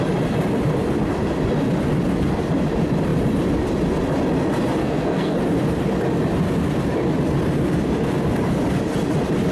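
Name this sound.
freight train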